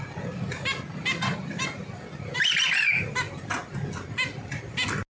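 Zebra finches giving short, repeated beeping calls, with one louder, longer chattering call about two and a half seconds in. The sound drops out for a moment just after five seconds.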